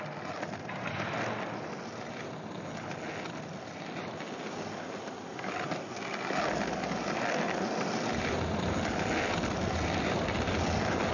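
Small plastic wheels of a four-wheeled dolly rolling across a board, a steady rolling rumble made as foley for a skateboard ride. It grows louder and deeper about six and a half seconds in and cuts off suddenly near the end.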